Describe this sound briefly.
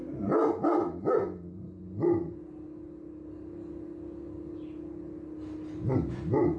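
Boerboel dog barking.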